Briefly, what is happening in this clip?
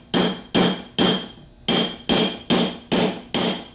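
Hammer tapping on a 3/8 extension used as a driver, seating a new bushing into the nose housing of a 42MT starter.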